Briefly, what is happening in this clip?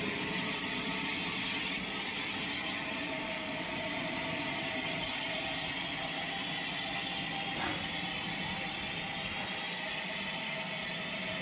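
Unrebuilt Bulleid West Country class Pacific No. 34007 'Wadebridge' standing with steam up, steam hissing steadily from around its cylinders.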